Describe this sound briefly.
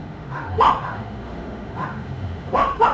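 A dog barking: single barks and short runs of two or three.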